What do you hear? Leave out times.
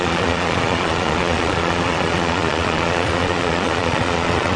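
Waterfall: a large cascade of white water falling over rock slabs, a loud, steady, even rush of water.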